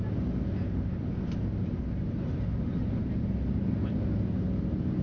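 Steady cabin drone of the Lisunov Li-2's two nine-cylinder, air-cooled ASh-62IR radial engines in flight, an even low hum.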